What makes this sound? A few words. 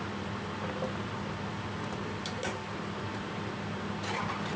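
spoon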